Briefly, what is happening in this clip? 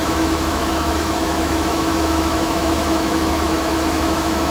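TIG (argon) welding on a P22 alloy steel pipe joint: a steady arc hum and hiss with a few constant tones, unbroken.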